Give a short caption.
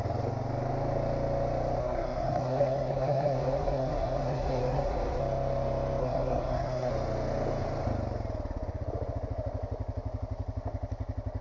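ATV engine running as it is ridden along a gravel trail.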